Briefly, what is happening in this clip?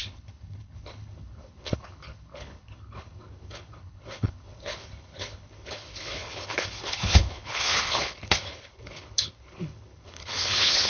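Close-miked chewing, with many small wet clicks, of someone eating blanched squid, sticky rice and papaya salad.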